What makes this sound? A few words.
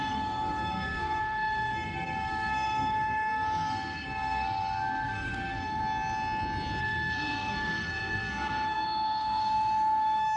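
warning siren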